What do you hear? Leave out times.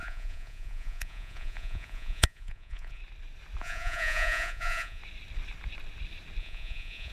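Mountain bike riding fast down a muddy dirt track: steady wind rumble on the microphone with tyre and frame rattle, a couple of sharp knocks.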